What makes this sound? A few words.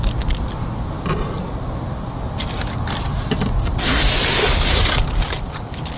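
aluminium foil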